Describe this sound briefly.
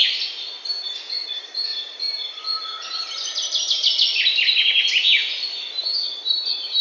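Birds singing.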